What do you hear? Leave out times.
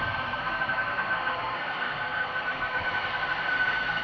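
Lockheed Martin F-22 Raptor taxiing, its twin Pratt & Whitney F119 turbofans running at taxi power: a steady jet rush with a high whine that sinks slightly in pitch.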